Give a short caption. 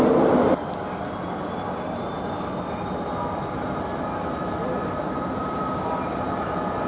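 A GBRf Class 66 diesel locomotive's two-stroke V12 engine grows steadily louder as it approaches hauling loaded coal hoppers, with a thin high whine over the engine note.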